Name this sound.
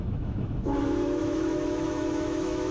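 train whistle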